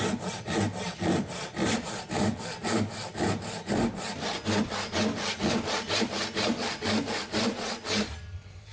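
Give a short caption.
Japanese pull saw cutting across a softwood beam in rapid, even strokes, the blade running in kerfs already scored along the line.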